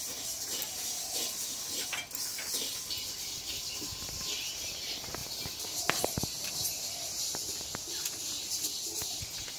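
Parboiled rice dry-roasting in a metal wok, stirred with a small bamboo-stick broom: a steady dry hiss and rattle of grains swept across the pan, with a few sharp clicks about five and a half and seven and a half seconds in.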